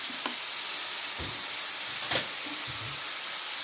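Strips of liver sizzling in hot oil in a frying pan, a steady hiss, with a few knocks at about a second and a half, two and a quarter and three seconds in.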